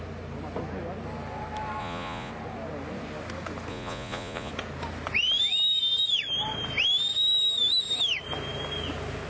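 A person whistling loudly and shrilly: two long steady whistles, each sliding up at the start and dropping off at the end, about five and a half and seven and a half seconds in, with a softer tail after the second. Faint voices and outdoor background sit underneath.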